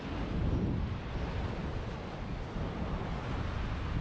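Ocean surf washing and breaking against rocks, a steady rush, with wind buffeting the microphone in low gusts.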